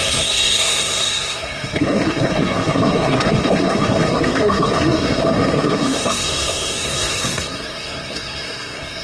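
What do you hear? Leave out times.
Scuba diver breathing through a regulator, recorded underwater.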